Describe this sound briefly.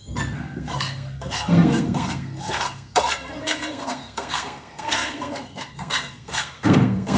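Metal spoon stirring and scraping a dry flour, semolina and rice mix around a frying pan as it dry-roasts, in a quick, irregular run of scrapes.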